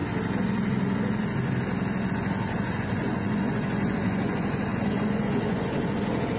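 Stainless-steel soybean dehulling and splitting machine running steadily at constant speed, a loud, even mechanical drone.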